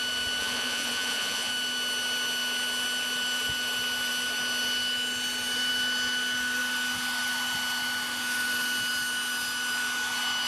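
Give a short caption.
Radio-controlled scale MD900 model helicopter running at flight speed as it lifts off and hovers, a steady high whine of its drive over the whir of the rotors.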